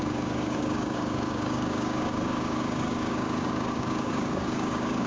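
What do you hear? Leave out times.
Engine of a moving vehicle heard from on board, running at a steady, even pitch with road noise underneath.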